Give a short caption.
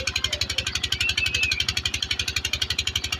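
Engine-driven irrigation water pump running steadily with a rapid, even beat, while its outlet pipe gushes a heavy stream of water into a concrete basin.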